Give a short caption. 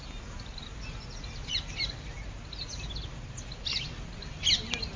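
Wild birds chirping, faint.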